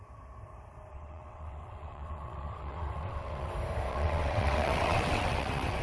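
A train approaching along the line, its rumble and rail noise growing steadily louder and peaking about five seconds in.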